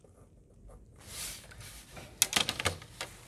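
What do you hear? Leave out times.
Pencil drawing a line along a plastic set square on paper.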